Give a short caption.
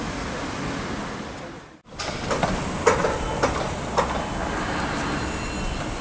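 Handheld outdoor camera noise.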